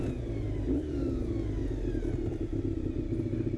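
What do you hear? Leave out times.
Honda VFR400's gear-driven-cam V4 engine dropping off from light throttle to a steady idle as the motorcycle rolls to a stop.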